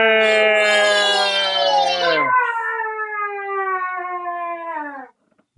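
A long, drawn-out vocal call from a person: one steady held note for about two and a half seconds, then a lower note that slowly sinks in pitch and stops about five seconds in.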